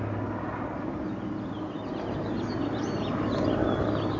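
Steady drone of a helicopter and a twin-engine airplane flying overhead, swelling about three and a half seconds in. Small birds chirp over it from about halfway through.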